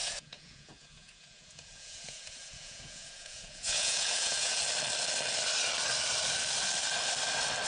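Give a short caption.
Chopped onions sizzling loudly as they fry in hot oil in an aluminium pot over a wood fire, with an occasional knock against the pot.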